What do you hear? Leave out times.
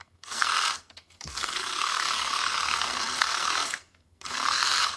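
Toy money gun's small DC motor and gear reduction spinning the rubber feed wheel, with its case open, shooting paper five-dollar bills out of the front. It runs first in a string of short trigger bursts.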